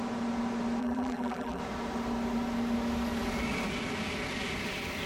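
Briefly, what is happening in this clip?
N700-series Tokaido Shinkansen train passing through the station at high speed.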